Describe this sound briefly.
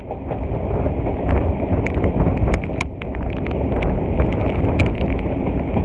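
Moving train coach heard from an open window.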